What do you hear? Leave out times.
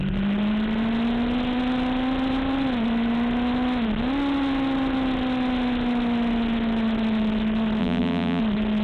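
Sport motorcycle engine heard onboard at racing speed with wind rush.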